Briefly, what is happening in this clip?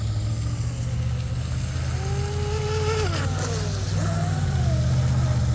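Proboat Recoil 2 18-inch brushless RC deep-V boat running out on the water.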